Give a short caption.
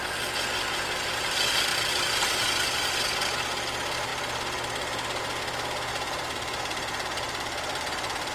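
8mm film projector running, a steady rapid clatter of the film advance mechanism under motor hum and hiss.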